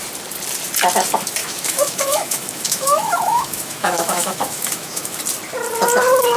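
Ex-battery hens clucking as they feed, in short calls about a second apart, then a longer run of calls about five and a half seconds in. Sharp clicks of beaks pecking at chopped greens and soil come and go underneath.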